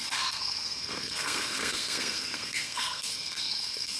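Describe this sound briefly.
Steady high-pitched insect drone of the forest, with faint short chirps repeating over it. Scattered knocks and rustles of someone handling things break in now and then.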